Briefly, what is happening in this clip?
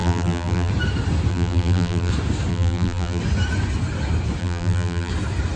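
Norfolk Southern freight train rolling past, a steady low rumble of steel wheels on rail, with a few faint short high squeals.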